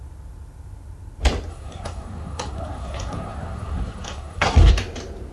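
Interior panelled door being opened and shut. There is a clack about one and a half seconds in, a loud thump near five seconds in, which is the loudest sound, and a few lighter clicks and rattles near the end.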